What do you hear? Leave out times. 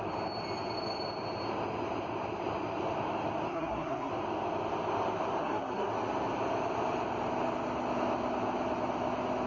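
Two coupled Dv12 diesel-hydraulic locomotives running under power as they pull a freight train away from a station and past close by, a steady engine drone over rail and running-gear noise.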